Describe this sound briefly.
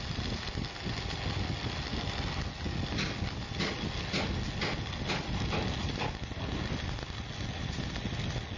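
Electric arc welding: the arc burns continuously with a steady crackling hiss as a weld is run along a V-groove joint.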